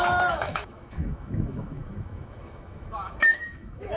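A baseball bat hitting a pitched ball about three and a half seconds in: one sharp crack with a brief ringing tone, the loudest sound here. Before it, a man shouts near the start.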